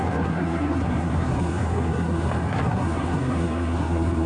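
Jet airliner passing overhead: a steady, loud engine roar, heaviest in the low end.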